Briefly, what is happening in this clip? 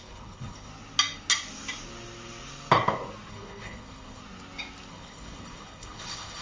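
A metal spoon clinking and tapping against a ceramic plate and a steel saucepan as whole spices are scraped into the pan.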